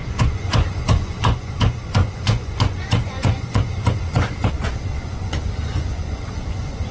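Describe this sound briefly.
Heavy Chinese cleaver chopping char siu (barbecued pork) on a thick round wooden chopping block. A few scattered chops come first.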